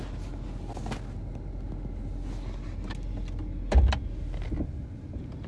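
Low steady rumble inside a car, with scattered small clicks and one heavy thump about three and a half seconds in, after which the rumble drops away.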